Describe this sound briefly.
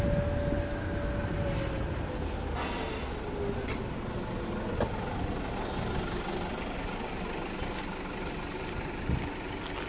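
Truck engine running.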